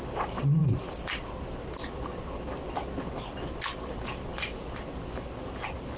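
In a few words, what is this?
chewing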